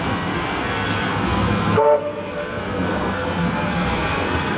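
Street and rail vehicle rumble with a short pitched horn toot about two seconds in, after which the background noise changes abruptly.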